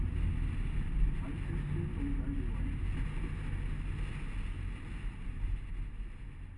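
Wind rushing over a car-mounted GoPro with the low rumble of the moving car, a steady noise that fades out near the end.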